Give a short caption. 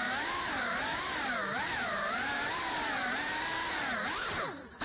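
GEPRC Cinelog35 cinewhoop's brushless motors and ducted 3.5-inch propellers whining, the pitch swinging up and down with quick throttle changes.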